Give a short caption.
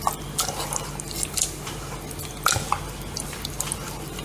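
A hand kneading and squishing thick rice appam batter in a steel bowl: faint, scattered wet squelches and soft clicks.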